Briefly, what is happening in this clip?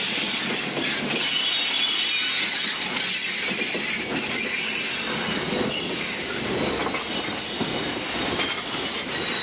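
Passenger coaches of a diesel-hauled excursion train rolling past close by, loud and steady, their steel wheels squealing in high, shifting whistles as they take a curve, with scattered clicks from the wheels over the rail.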